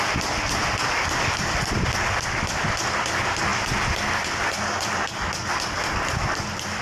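Crowd applauding in a tribute, with close, sharp hand claps at an even rhythm of about three to four a second over the general applause.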